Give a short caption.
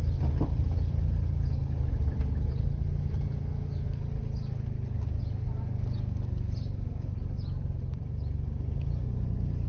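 Steady low rumble of outdoor street ambience, with faint high chirps and short clicks scattered above it.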